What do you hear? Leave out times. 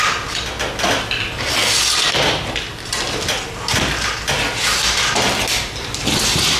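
Wooden beams being handled and shifted: a scattering of irregular scrapes and knocks.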